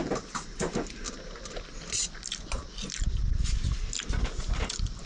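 A fork clicks and scrapes on a stainless steel plate as noodles are twirled. From about three seconds in, a forkful is taken to the mouth, with low rumbling and eating noises.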